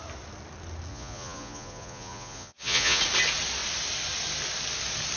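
Curry leaves sizzling steadily as they roast in a hot iron kadai. The sizzle starts abruptly about two and a half seconds in, after a cut; before it there is a quieter stretch with a low hum.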